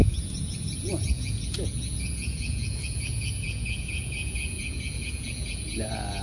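Insects chirping in a quick, even rhythm, with a steady high whine under it. A short low thump comes just after the start.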